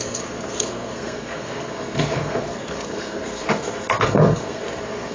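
Mostly quiet room with a faint steady hum, and a few brief soft knocks and scuffles from a standard poodle moving on carpet and setting a toy ring down. The loudest of these comes about four seconds in.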